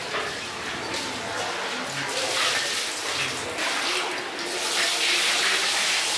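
Water pouring and splashing in a steady stream.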